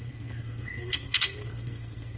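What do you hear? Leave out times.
Female white-rumped shama calling: a quick run of short, sharp chirps and squawky notes.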